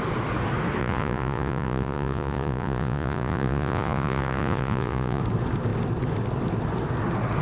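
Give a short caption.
Steady rush of wind and road noise on the camera of a moving road bike, with a constant low hum underneath. About six broad swells of noise rise and fade along the way.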